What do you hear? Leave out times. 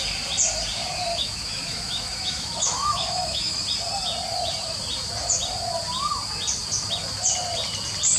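Several birds calling.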